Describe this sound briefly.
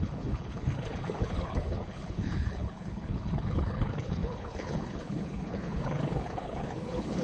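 Small fishing boat at sea.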